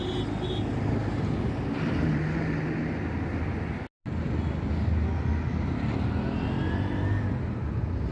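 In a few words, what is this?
bus engine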